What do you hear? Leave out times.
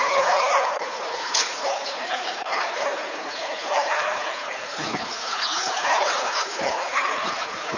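Dogs barking and yipping now and then over continuous crowd chatter.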